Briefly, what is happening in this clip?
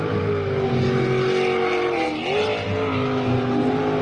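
Jet sprint boat's V8 engine running hard at high revs.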